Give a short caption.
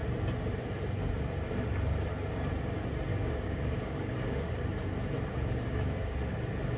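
Steady low rumble at a gas stove where a pan of broth with vegetables and chikuwa is boiling hard.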